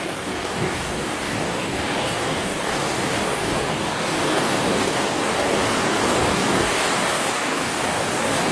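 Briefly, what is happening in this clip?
Sea waves washing in among rocks on the shore.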